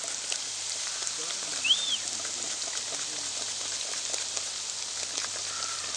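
Raw nendran banana slices deep-frying in hot oil in a kadai: a steady sizzle with scattered crackling. About two seconds in, a short rising-and-falling call sounds over it.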